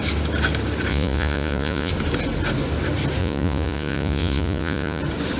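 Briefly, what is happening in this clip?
Pen writing on paper: faint, irregular scratches of the pen strokes as a line of handwriting is written out.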